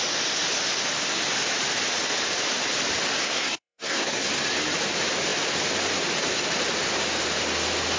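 Heavy rain falling steadily, a dense hiss, cut off briefly about three and a half seconds in. A low steady hum joins it in the second half.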